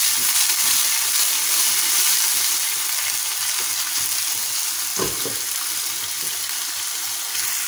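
Sliced onions with cumin seeds and a curry leaf sizzling steadily in hot oil in a small saucepan, frying toward light golden. A single brief low knock about four and a half seconds in.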